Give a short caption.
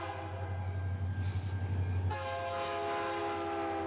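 EMD SD40-2 diesel-electric locomotive sounding its multi-chime air horn in the grade-crossing pattern as it approaches and passes: two long blasts, a short one.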